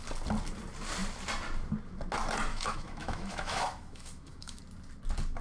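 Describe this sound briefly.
Upper Deck hockey card pack wrappers crinkling and tearing as packs are ripped open by hand, with cards and cardboard being handled.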